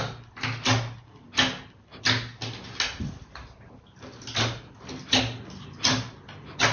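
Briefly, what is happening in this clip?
Fingertips pressing into and lifting off a sheet of glossy blue slime.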